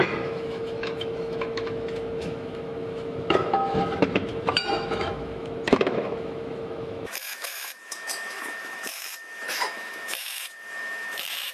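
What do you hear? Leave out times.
Hand metalworking on steel vise parts, heard in several short cuts: steel clinking and knocking, rasping file strokes, and a stretch of harsh scraping noise, over a steady hum.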